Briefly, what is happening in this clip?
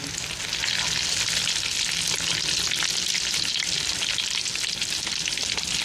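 Breaded pork katsu sticks sizzling and crackling as they deep-fry in hot oil in a metal pan, stirred with a spatula.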